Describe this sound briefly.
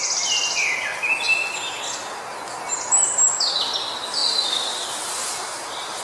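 Nature ambience.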